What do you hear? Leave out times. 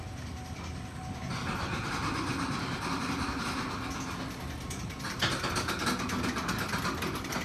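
Roller coaster train rolling out of the station and starting up the chain lift hill, with a steady mechanical rumble and clatter.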